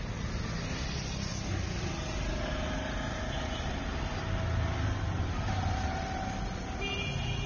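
Dust-storm wind buffeting the microphone over steady street traffic, with motorbikes and auto-rickshaws passing close by. A few faint short tones sound midway and near the end.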